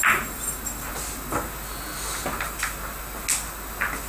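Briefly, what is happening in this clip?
Billiard balls clicking against one another and the cushions, along with the tap of a cue tip on a ball, on a carom table.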